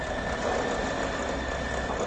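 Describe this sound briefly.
Heavy construction-site machinery running, with a steady rumble and metallic clanks and knocks.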